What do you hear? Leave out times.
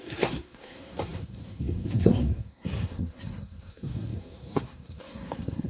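A steady, high insect chirring runs throughout. Over it come scuffs, clicks and knocks of footsteps and hands on rough stone as someone climbs over rubble, with a few louder low, muffled bursts.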